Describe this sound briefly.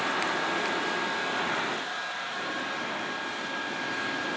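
Leaf blower running steadily, blasting air into burning charcoal in a small grill to make the coals burn hotter.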